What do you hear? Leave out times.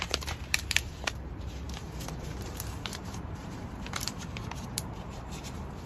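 Plastic seed-cell trays being set down and shifted on a greenhouse's wire shelf: a scatter of light clicks, taps and rustles.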